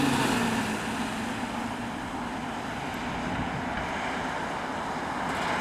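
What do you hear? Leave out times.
A vehicle engine runs and rises in pitch as it pulls away.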